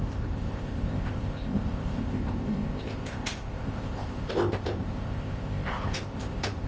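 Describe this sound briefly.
Steady low hum of kitchen background noise.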